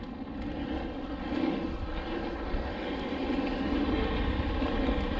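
Wind buffeting the camera microphone, with the rumble of a mountain bike's tyres rolling fast over concrete and pavement; loudest in the first half-second as the bike comes off the stairs.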